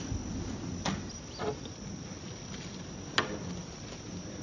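A steady, high insect buzz, like crickets, with a few scattered knocks and taps from footsteps on old wooden boards; one sharper knock about three and a half seconds in is the loudest.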